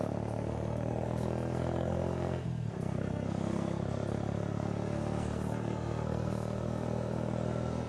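Motorcycle engine running steadily while the bike is ridden along a road. The engine note dips briefly twice, about two and a half seconds in and again near the end.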